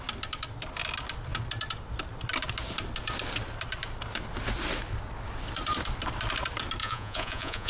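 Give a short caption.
Ratcheting hand winch being cranked.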